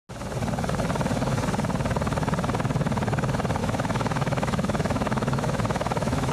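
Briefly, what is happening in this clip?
CH-47 Chinook tandem-rotor helicopter running close by: loud, dense rotor and turbine noise with a fast flutter.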